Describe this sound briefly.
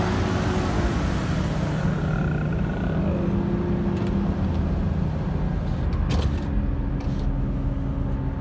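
Car engine and road noise heard from inside the cabin, a steady low hum while driving slowly.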